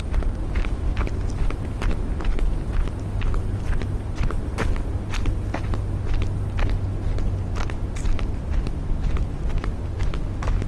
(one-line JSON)
{"title": "walk, Piramida, Maribor, Slovenia - walk", "date": "2012-08-24 20:34:00", "description": "descent walking, Piramida, twilight forest ambience", "latitude": "46.58", "longitude": "15.65", "altitude": "315", "timezone": "Europe/Ljubljana"}